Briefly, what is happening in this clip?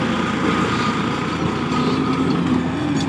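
Ghazi tractor's diesel engine running steadily under load while it drives a rotavator (rotary tiller) through dry soil.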